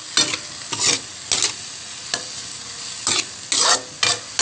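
A spatula scrapes and stirs diced hotdog and vegetables around a wok, about ten uneven strokes, roughly two a second. Under the strokes the frying oil sizzles steadily.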